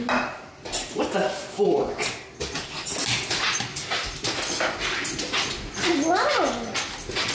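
German shepherd whining, with a short rising-and-falling whine about six seconds in, among scattered clinks of a serving spoon against a ceramic bowl and plates.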